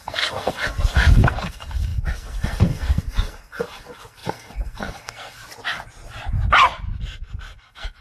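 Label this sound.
dog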